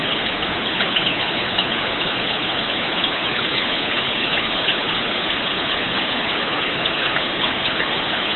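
Steady rain falling: a constant hiss dotted with many small drop taps.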